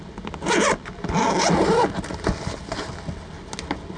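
Camera backpack's zipper pulled open in two rasping strokes about a second in, followed by softer fabric rubbing and small knocks as the open bag is handled.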